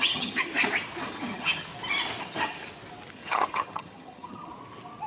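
Baby long-tailed macaque crying: a run of short, high squeals, then one loud cry about three and a half seconds in, and a brief whimpering call near the end. The cries are a young monkey's distress calls, typical of a hungry infant wanting milk.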